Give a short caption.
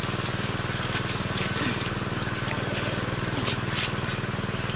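A steady low mechanical hum, like a small motor running without change, with a few faint clicks and rustles on top.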